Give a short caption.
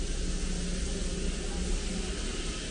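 Steady hiss of steam with a low hum underneath, from the Darjeeling Himalayan Railway toy train's steam locomotive standing and letting off steam.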